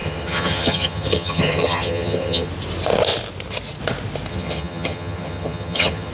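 Hands handling small cosmetic products: scattered light clicks and rustles, with two sharper clicks about three seconds in.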